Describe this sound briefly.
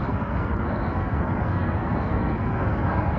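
A train running by out of sight: a steady low rumble.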